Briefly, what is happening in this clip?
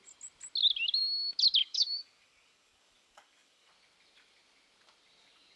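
European robin singing.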